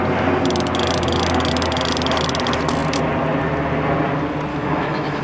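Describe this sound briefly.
Fast river water rushing steadily.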